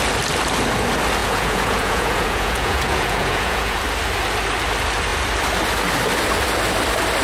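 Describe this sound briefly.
Small waves breaking and washing up onto a sandy beach. The surf rises and falls.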